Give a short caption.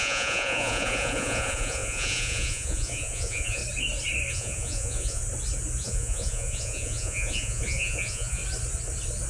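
Nature ambience of insects and birds.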